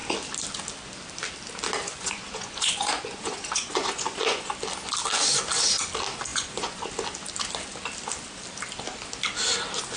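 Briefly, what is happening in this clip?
A person eating spicy smashed fried chicken up close: chewing and lip-smacking, with many short, irregular mouth clicks.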